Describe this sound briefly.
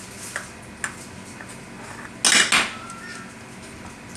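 Wooden spoon knocking and scraping in a mixing bowl.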